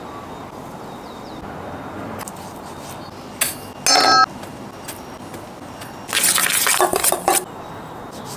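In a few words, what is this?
kitchen utensils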